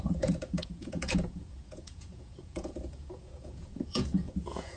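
Small plastic clicks and taps as a tool works the plastic transport plug out of the air-intake port on an air compressor's cylinder head, before the air filter goes in. The sharpest click comes about four seconds in.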